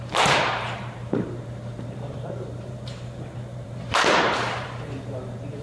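Two sharp cracks of a baseball bat hitting pitched balls, about four seconds apart, each ringing on in a large hall. A fainter knock comes about a second after the first crack.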